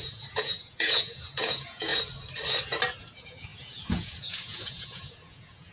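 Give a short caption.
Flat steel spatula scraping and stirring whole spices dry-roasting in a metal kadhai, in quick rasping strokes.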